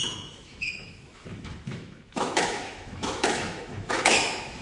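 Squash rally: the ball cracking off rackets and the court walls in a string of sharp knocks about once a second, with short squeaks of court shoes on the wooden floor in the first second.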